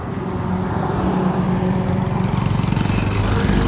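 A jeepney's engine idling with a steady, low rhythmic run, growing louder as the bikes ride up alongside it.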